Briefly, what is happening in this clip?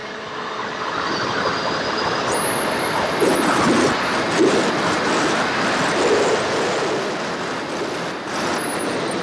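Electric motor and propeller of an FPV model aircraft, heard through its onboard camera.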